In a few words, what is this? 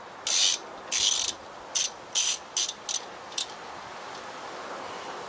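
ratchet wrench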